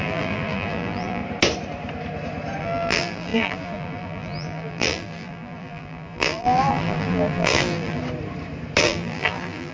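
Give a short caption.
Hand hammer striking a steel chainsaw bar laid on a steel post anvil.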